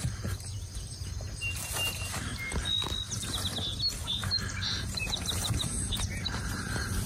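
Horses grazing close by: faint tearing and chewing of grass with a few soft thuds. A run of short high chirps sounds through the middle.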